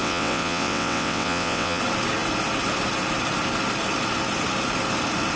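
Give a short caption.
Steady drone of engines running at idle on an aircraft apron.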